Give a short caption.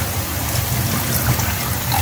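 Water trickling and splashing, with scattered light clinks and knocks of kitchen handling, as water is readied to add to a pan of sautéed vegetables. A steady low hum runs underneath.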